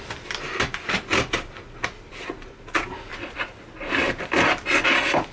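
Butcher knife blade scraping and slicing through the packing tape and cardboard of a shipping box: a string of short scrapes and clicks, thickening into a longer burst of scraping about four seconds in.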